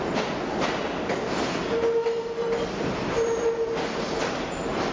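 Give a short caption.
Pullman Standard R46 subway cars running into an underground station and along the platform: a steady, loud rumble of wheels on rail.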